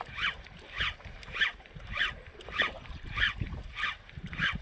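Fishing reel being cranked against a hooked fish: a scratchy sound repeating evenly about every 0.6 seconds, over wind on the microphone.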